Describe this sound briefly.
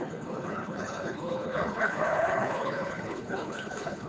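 Aseel rooster crowing.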